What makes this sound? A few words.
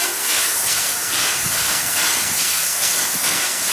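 steam locomotive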